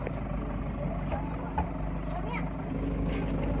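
Vehicle engine idling close by, a steady low hum, with faint voices over it and one short click near the middle.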